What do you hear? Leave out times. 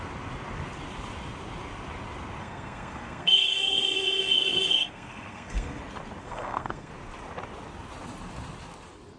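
Vehicle horn sounding in four long steady blasts.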